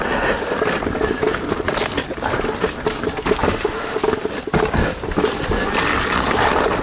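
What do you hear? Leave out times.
An electric unicycle riding over a rough dirt trail: a steady rumble from the ride, broken by frequent knocks and rattles.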